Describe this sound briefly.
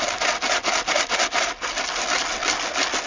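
6 mm hard fishery pellets shaken vigorously in a bait tub under a strainer, a continuous dense rattle. They are being shaken to coat them with drops of liquid bait attractant.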